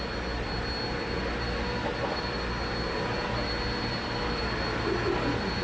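Steady whooshing machine noise with a faint, constant high whine.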